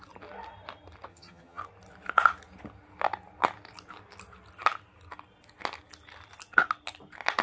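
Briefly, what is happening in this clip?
Close-miked biting and chewing of dry, crumbly pink bars: irregular sharp crunches with quieter grinding between and short pauses.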